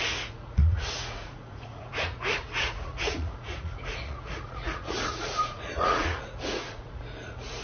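Instant noodles being slurped close to a microphone: repeated short, loud sucking slurps with breaths between them. A single low thump about half a second in.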